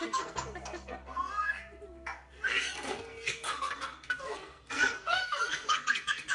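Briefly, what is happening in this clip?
A baby laughing hard: rapid belly laughs and giggles in three runs, with short breaks for breath.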